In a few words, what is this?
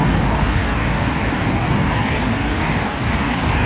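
train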